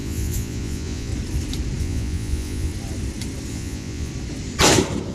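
Steady low wind rumble on the microphone, with one sudden loud burst of noise lasting a fraction of a second near the end.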